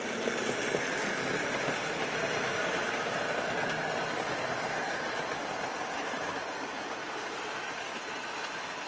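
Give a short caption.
OO gauge model Britannia locomotives and their trains running on the layout's track: a steady whirr and rumble of electric motors and wheels on rail.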